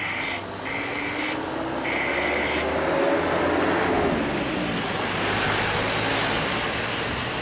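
Airbus A320 airliner's twin jet engines running at high power on the takeoff roll: a steady rushing noise that swells to its loudest about three and a half seconds in, with a faint low tone sliding up and then down beneath it.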